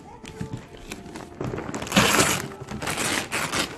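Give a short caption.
Gift wrapping paper being torn off a large box by hand.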